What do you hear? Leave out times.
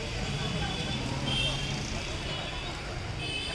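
Busy street at night: motorbike and scooter traffic running, with voices of a crowd around.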